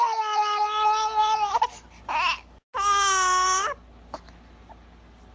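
A baby's voice making long, held vocal sounds at a steady pitch. One drawn-out note ends about two seconds in. A short wavering sound follows, then, after a brief dropout, another held note of about a second.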